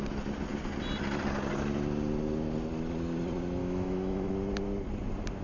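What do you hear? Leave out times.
Honda CBR600RR's inline-four engine under way.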